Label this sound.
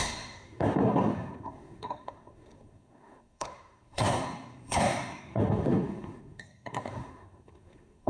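hammer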